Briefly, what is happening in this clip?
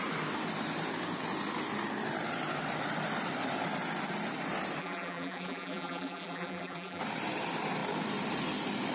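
Helicopter running on the ground with its rotor turning: a steady, loud rotor and engine noise with a thin high turbine whine over it.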